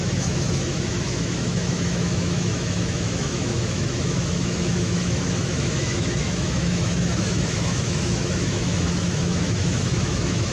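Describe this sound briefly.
Steady mechanical hum: a low drone holding one pitch over an even hiss, like a motor or engine running.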